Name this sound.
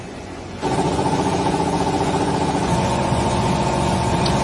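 machine motor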